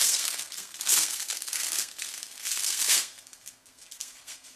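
Thin clear plastic packaging crinkling in bursts as hands pull it off a small cardboard box. It dies down to a faint rustle after about three seconds.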